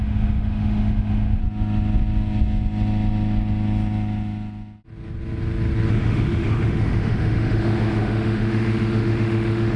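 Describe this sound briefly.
Petrol-engine inflator fans running steadily, blowing cold air into hot-air balloon envelopes.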